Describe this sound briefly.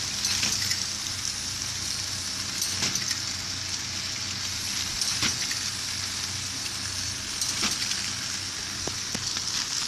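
Automatic hamburger bun packing machine running.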